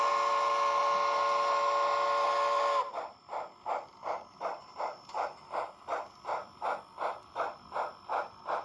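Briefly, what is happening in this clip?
Sound-equipped H0n3 model of a Colorado & Southern Mogul steam locomotive.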